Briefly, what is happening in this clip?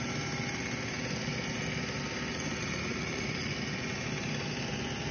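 Canon LiDE 210 flatbed scanner running a scan, its motor drawing the scan head steadily across the page.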